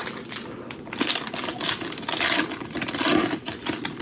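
Foil wrapper of a Panini Prizm baseball card pack being torn open by hand: a run of crinkling, crackling rustles, the loudest tear about three seconds in.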